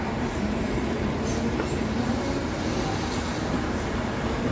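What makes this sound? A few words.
background noise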